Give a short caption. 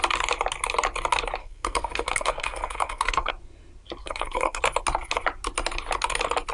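Continuous fast typing on a KBD75v2 75% aluminium-cased keyboard fitted with lubed Gateron Ink Silent Black linear switches. Each keystroke gives a dampened, soft bottom-out without the sharp, high-pitched clack of a normal linear, though the board is still kinda loudish. There are a few brief pauses in the typing.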